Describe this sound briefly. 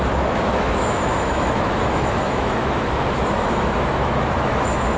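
GB Railfreight Class 66 diesel-electric locomotive running steadily as it hauls a stone train of hopper wagons toward the listener, its two-stroke V12 engine note mixed with wheel-and-rail rumble.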